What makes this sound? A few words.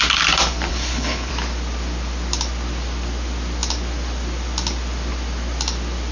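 computer keyboard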